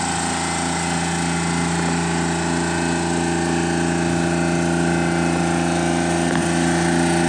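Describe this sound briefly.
Exmark Lazer Z zero-turn mower's 27 hp liquid-cooled three-cylinder diesel engine running steadily at an even speed.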